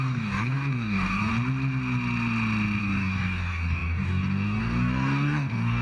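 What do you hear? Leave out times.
190cc pit bike engine at racing revs, heard close up from a camera mounted on the bike. The engine note climbs on the straights and falls back for the corners several times.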